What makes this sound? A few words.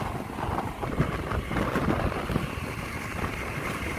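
wind noise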